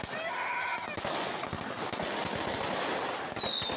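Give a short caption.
Consumer fireworks going off overhead: a dense, rapid string of bangs and crackles, with a couple of brief whistling tones.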